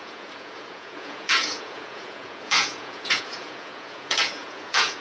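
Metal spoon clinking against a plate while scooping rice: five sharp clinks, spaced irregularly through the second half, over a steady background hiss.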